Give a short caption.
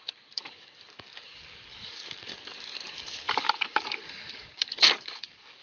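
Small freshly caught fish flapping on wet concrete beside a wet cast net being handled: a run of irregular wet slaps, clicks and rustles.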